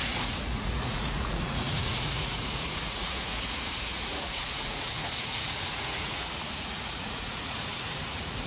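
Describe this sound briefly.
Water from a garden hose spraying onto the outdoor air-conditioner condenser coil fins, rinsing out clogged dirt and hair.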